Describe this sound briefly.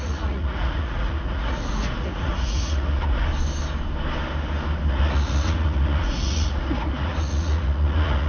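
Preserved JNR Class 9600 steam locomotive 49671, driven by compressed air, moving forward at walking pace: a hiss of air as it gets under way and a steady low rumble.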